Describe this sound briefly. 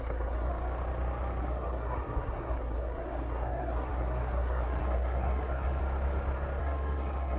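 Go-kart engine heard from the driver's seat, running under throttle over a heavy low rumble, its note rising and falling as the throttle is worked on and off.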